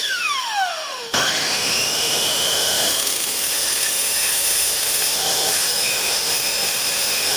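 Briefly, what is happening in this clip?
Miter saw with an abrasive-toothed blade cutting notches into an aluminium window profile.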